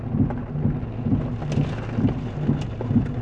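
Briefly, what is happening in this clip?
Heavy rain mixed with hail drumming on a car's roof and windows, heard from inside the car, with scattered sharper hailstone clicks.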